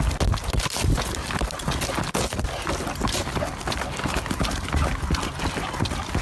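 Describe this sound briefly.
Running footsteps thudding on a packed dirt trail in a rapid, uneven beat, with the handheld phone jostling.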